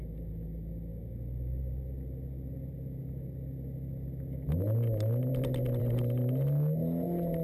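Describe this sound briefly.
Honda Civic rally car's B16B 1.6-litre VTEC four-cylinder engine heard from inside the cabin.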